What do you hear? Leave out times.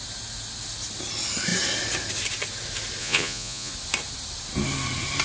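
A few short clicks and knocks from the front driveshaft's flange and bolts being fitted to the differential pinion flange by hand, over a steady background hiss.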